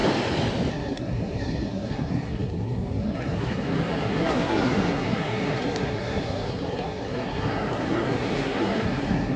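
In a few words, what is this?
ocean waves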